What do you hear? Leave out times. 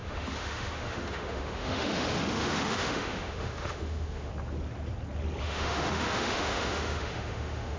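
Small waves breaking and washing up on a sandy shore.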